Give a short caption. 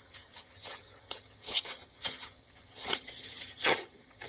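Steady high-pitched insect chorus.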